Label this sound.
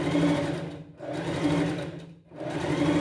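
sewing machine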